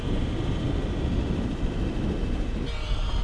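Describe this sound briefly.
Volvo EC140B 14-ton tracked excavator's diesel engine running under load and its hydraulics working as the dredging bucket scoops sediment out of a dyke and swings up. There is a steady loud rumble, with wind buffeting the microphone.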